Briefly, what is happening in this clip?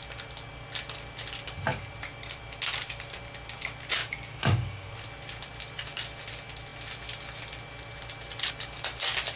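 A baseball card pack's plastic wrapper being torn open and crinkled by gloved hands: faint, scattered crackles with a few sharper rips.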